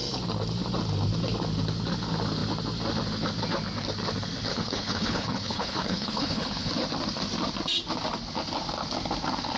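Compact SUV engine pulling up a steep, rocky dirt track. From about three and a half seconds in, loose stones crunch and crack under the tyres in a dense crackle as the vehicle comes close.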